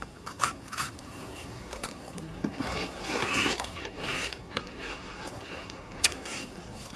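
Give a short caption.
Shaved ice made from frozen sparkling water being bitten and chewed.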